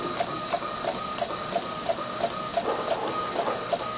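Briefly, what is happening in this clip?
Small portable inkjet printer printing a page.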